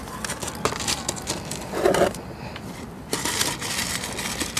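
Small gravel rattling and trickling out of a plastic scoop into a potted succulent planting, with scattered crunchy clicks as the stones settle around the plants. There is a brief lull a little past the middle.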